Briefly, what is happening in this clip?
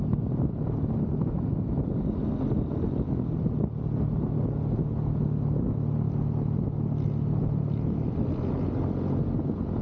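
Motorcycle engine running at a steady road speed, with a low, even drone and wind noise on the microphone.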